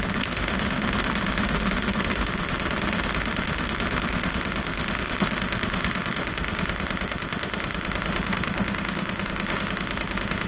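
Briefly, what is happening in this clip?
A small 3D-printed alpha Stirling engine with syringe pistons running fast, its crank linkage and flywheel making a rapid, even clicking rhythm.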